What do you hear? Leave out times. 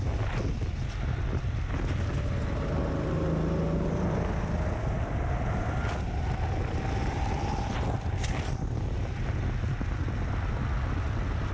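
Racing go-kart engine heard onboard over a heavy low rumble.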